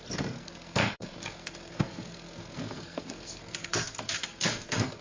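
Pliers gripping and prying parts off a CRT monitor circuit board: several sharp clicks and knocks of metal on metal and board, as an aluminum heatsink is worked loose. A steady low hum runs underneath.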